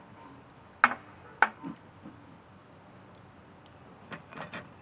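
Two sharp clinks of kitchenware against an iron wok about a second in, half a second apart, then a light clatter near the end as balls and sliced items are tipped off a plate into the simmering broth.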